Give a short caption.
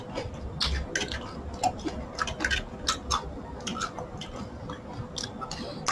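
Eating cornflakes in milk: a spoon clinking and scraping against a ceramic bowl, with chewing, heard as scattered sharp clicks and ticks of uneven loudness.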